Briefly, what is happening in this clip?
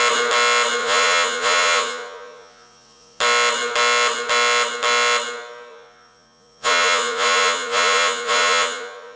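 Fire alarm gong ringing out a coded signal: quick runs of four or five strokes, each ring dying away between runs.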